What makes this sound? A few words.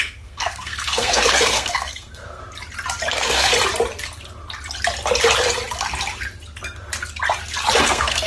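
water splashing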